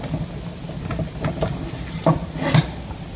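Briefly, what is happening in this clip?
Plastic CD jewel case being handled and opened.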